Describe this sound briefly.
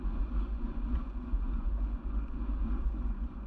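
Steady low rumble of wind buffeting and road noise picked up by a handlebar-mounted camera on a moving road bike, with scattered faint clicks.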